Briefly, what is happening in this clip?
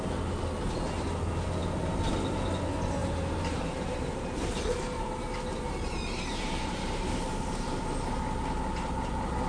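A 2000 MAN NG313 articulated city bus heard on board while driving.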